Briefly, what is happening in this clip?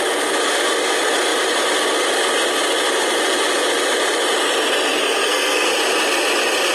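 Steady FM static hiss from a 2 m amateur radio transceiver tuned to the ISS downlink on 145.800 MHz FM, with a few faint whistles that slide in pitch. This is the open receiver picking up no usable signal from the space station.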